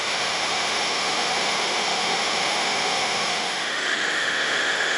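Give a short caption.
JetCat 160SE model jet turbine of an RC A-4 Skyhawk running, heard from the camera on board the plane: a steady rushing noise with a thin high-pitched whine.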